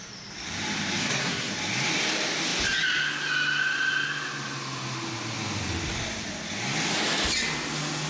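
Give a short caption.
Burnout in a BMW E46 330d: the straight-six turbodiesel revs up and down while the rear tyres spin and squeal on the brick floor, smoking.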